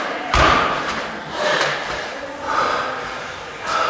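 A single heavy thump about half a second in as an athlete's feet land on the rubber gym floor, kicking down out of a handstand against the wall, followed by heavy, gasping breaths from the exertion.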